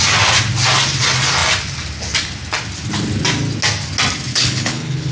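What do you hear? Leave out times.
Irregular taps, knocks and scrapes on a gritty concrete floor.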